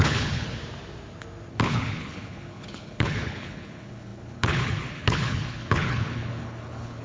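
Basketball bouncing on a hardwood gym floor: six sharp bounces, the last three closer together, each echoing in the large hall. A steady low hum runs underneath.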